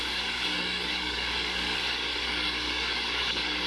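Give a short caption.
Steady drone of aircraft engines on the carrier's flight deck, with a hum of several steady pitches under a constant rushing noise.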